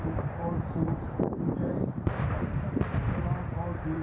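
A steady low rumble from a line of tanks, with a loudspeaker announcer's voice talking faintly over it. Three sharp distant cracks of live gunfire come about one and a half, two and a quarter, and three seconds in.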